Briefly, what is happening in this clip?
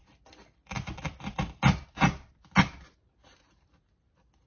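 A styrofoam cone is worked down onto a wooden dowel through faux fur.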